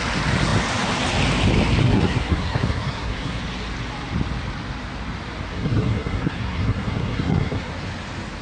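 A car driving past on a rain-wet road, its tyre hiss swelling to a peak about one and a half seconds in and then slowly fading. Wind buffets the microphone with low rumbles throughout.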